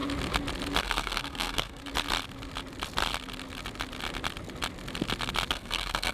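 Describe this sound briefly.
Wind rushing over the microphone on a moving bicycle, mixed with tyre and road noise: an even, fluttering rush.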